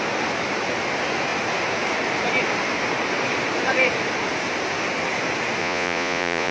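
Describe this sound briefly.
Fast river rapids rushing over rocks, a steady loud roar of water.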